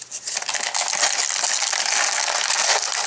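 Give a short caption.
A small cardboard LEGO box being opened by hand while a plastic bag of LEGO bricks crinkles and rattles as it is handled. It makes a continuous, irregular rustle full of small clicks.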